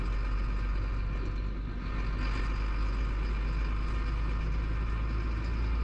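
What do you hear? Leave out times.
Chenglong 375 heavy truck's diesel engine running under way.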